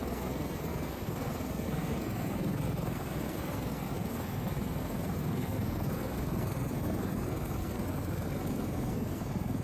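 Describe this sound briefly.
CH-53E Super Stallion heavy-lift helicopter running on the ground with its rotors turning: a steady, loud engine and rotor noise with a low, wavering throb from the blades.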